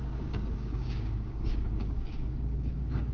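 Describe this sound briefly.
Caterpillar bulldozer diesel engine running steadily.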